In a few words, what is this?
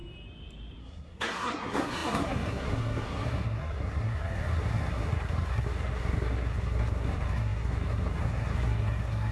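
motorcycle engine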